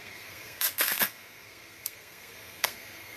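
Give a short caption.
TIG welding arc on steel from a small inverter MIG/MMA welder run as a scratch-start TIG.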